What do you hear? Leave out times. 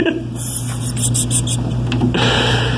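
Small homemade spinning battle bot running on a plywood arena floor, its motors making a steady whirring hum.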